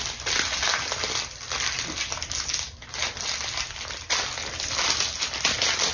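Thin plastic crinkling as it is handled: a run of irregular rustles, with a brief lull about three seconds in.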